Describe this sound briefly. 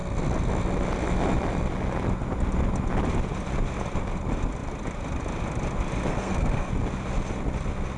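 Vintage scooter engines running on the move, heard from a helmet-mounted microphone with steady wind noise over it. The engine pitch rises and falls in places as the scooters change speed.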